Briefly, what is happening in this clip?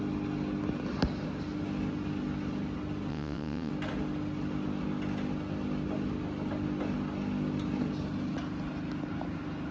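Bosch VarioPerfect WAT28371GB washing machine with EcoSilence Drive motor running a service-mode cycle, the drum turning with water inside and giving a steady hum.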